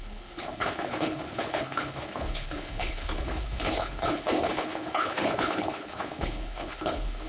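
Steel ladle stirring and scraping through onions, garlic and red chillies sizzling in oil in an earthenware pot (mann chatti), with frequent short scrapes and clicks of the ladle against the pot. The sizzle fades near the end.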